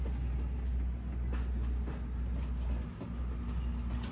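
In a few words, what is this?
train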